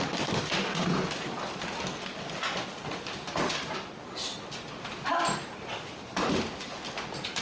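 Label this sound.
dog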